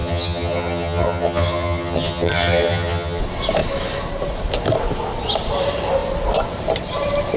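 Light, scattered clicks and taps of hands handling cables and small plastic fittings in an RC boat's radio box and engine bay.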